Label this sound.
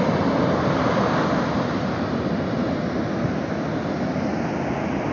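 ocean waves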